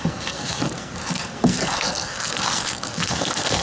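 Wooden spatula stirring thick, moist gari mash (pinon) in a pot: soft, irregular scraping and squishing, with one sharper tap about one and a half seconds in.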